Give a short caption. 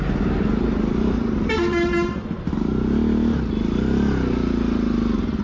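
Motorcycle engine running steadily under way.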